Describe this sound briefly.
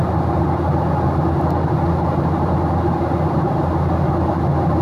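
Steady cabin noise of a Boeing 737-800 in flight, heard from a window seat: the low, even drone of its CFM56-7B jet engines and the airflow past the fuselage, with a few steady hums under it.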